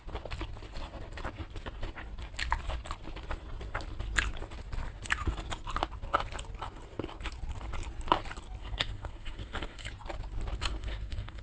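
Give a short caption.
Close-miked chewing and crunching of rice with sambal and raw leafy greens, a dense run of small crisp bite and chew clicks.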